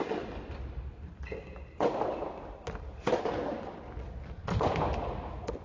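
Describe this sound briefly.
Soft tennis rally in a large hall.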